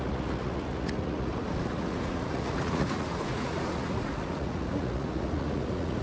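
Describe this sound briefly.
Sea surf washing over a rocky shore, a steady rush of water noise, with wind on the microphone.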